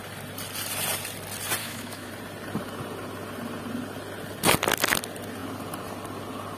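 Clear plastic packaging and a T-shirt rustling and crinkling as they are handled, with a brief cluster of loud crackles about four and a half seconds in, over a steady low hum.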